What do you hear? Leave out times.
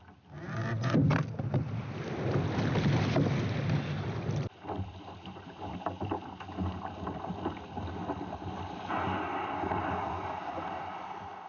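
Surf breaking and washing up a sand beach around a kayak as it is landed through the shore break, with wind on the microphone.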